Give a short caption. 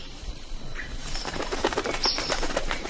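Hummingbirds calling during a territorial fight over flowers: a scatter of sharp, clicky chips and brief high squeaks, repeated irregularly.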